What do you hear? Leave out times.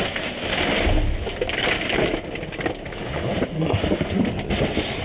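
Rummaging through trash in a dumpster.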